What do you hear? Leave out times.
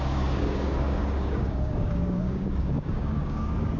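Street traffic passing close by.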